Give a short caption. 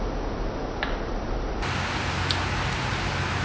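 Steady low hum of workshop background noise, with a few faint metallic clicks, about three, as a motorcycle roller chain is handled at the rear sprocket.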